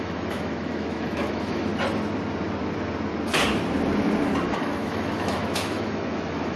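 Doosan forklift engine running steadily, with a handful of short sharp knocks from the machine, the loudest about three seconds in.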